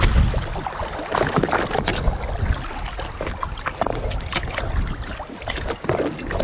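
Choppy sea water slapping and splashing against the side of a boat's hull in rough water, with a low wind rumble on the microphone and scattered sharp splashes.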